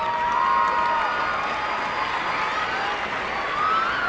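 Large arena crowd applauding, with high cheers and whoops rising and falling over the clapping.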